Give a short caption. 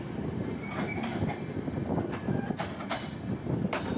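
Steel wheels of a broad-gauge train knocking and clanking over the points at low speed as the train crosses from the loop line to the main line, iron striking iron. The knocks come at irregular intervals, about ten of them, over a steady running rumble of the coaches.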